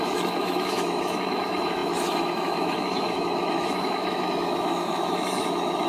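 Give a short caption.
Radio-controlled hydraulic excavator running steadily.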